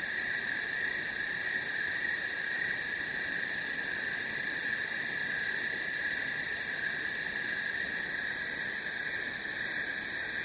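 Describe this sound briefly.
A steady, high-pitched chorus of night animals, even and unbroken.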